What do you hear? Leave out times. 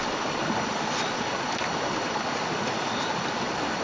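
Steady hiss of a running stream.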